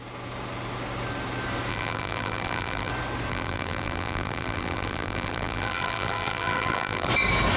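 A train running with a steady rumble that fades in at the start, then its horn blowing a sustained chord from about five and a half seconds in, growing louder.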